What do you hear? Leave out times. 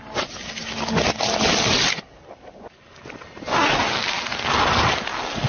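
Car tyre rolling slowly over objects on asphalt, crackling and scraping in two spells.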